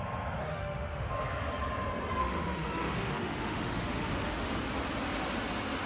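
Boeing 747-8 freighter's four GEnx turbofan engines at climb power as the jet passes close overhead just after takeoff. The jet noise grows gradually louder, and a whining tone slowly falls in pitch.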